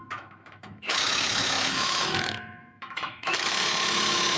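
Power tool driving bolts to tighten the refitted bumper, running in bursts of about a second and a half with short pauses between them.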